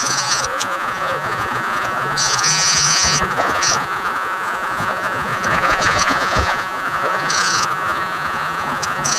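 Creek water flowing steadily, with brief high hissing bursts every few seconds.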